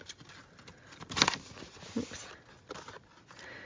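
Scissors snipping loose threads and trimming paper, with paper being handled: a few short, scattered snips and rustles, the loudest about one and a half seconds in.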